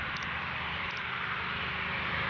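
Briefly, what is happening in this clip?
A P-51 Mustang's Merlin V-12 engine running at take-off power during the take-off roll, a deep engine drone with propeller roar that grows louder as the plane approaches.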